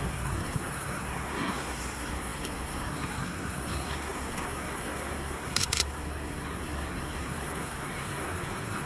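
Summer countryside ambience: a steady high-pitched chirring of insects in the grass over a low hum, with two sharp clicks about six seconds in.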